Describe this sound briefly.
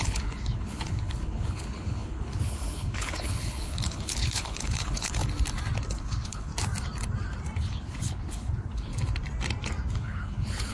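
Pokémon card booster packs being opened and handled: foil wrappers crinkling and tearing, and cards sliding and tapping, in many short irregular crackles over a low steady hum.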